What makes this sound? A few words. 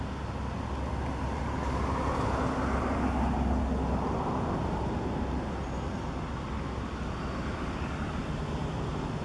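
ambient noise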